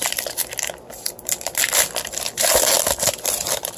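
Plastic wrapper of a trading-card pack crinkling as it is torn open by hand, a quick run of crackles that is thickest and loudest a little under three seconds in.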